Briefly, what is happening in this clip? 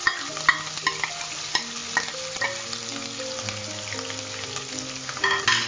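Chopped green chillies hitting hot oil and cumin seeds, frying with a steady hard sizzle and scattered sharp crackles and clicks.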